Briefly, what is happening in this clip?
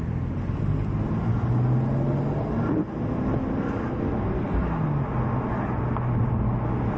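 Car engine and road noise heard from inside the cabin while driving.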